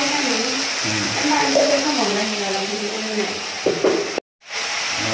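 Ground masala paste sizzling as it fries in oil in a kadhai, stirred with a steel spatula, with a couple of light knocks of the spatula against the pan. The sound breaks off completely for a moment near the end.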